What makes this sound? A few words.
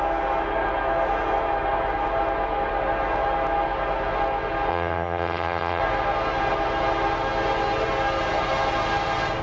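freight train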